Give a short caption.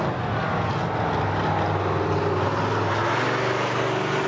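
Lifted mud truck's engine running loud and steady as the truck drives along the dirt track.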